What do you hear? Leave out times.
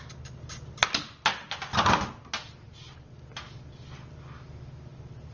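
Fuel pump assembly of a 2013 Suzuki GSX-R600 being pried apart with a small screwdriver.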